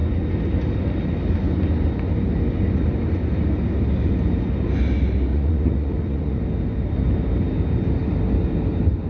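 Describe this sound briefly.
Jet airliner cabin noise on approach: a steady low rumble of the turbofan engines and rushing air.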